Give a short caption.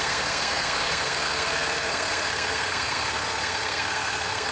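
Peterbilt 337 medium-duty diesel truck idling steadily, with a low hum throughout.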